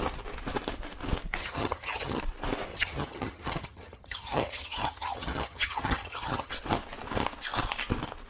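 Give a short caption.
Frost-coated frozen ice balls being bitten and chewed close to the mouth: a rapid, irregular run of crisp crunches as the ice and its coat of freezer frost break up between the teeth.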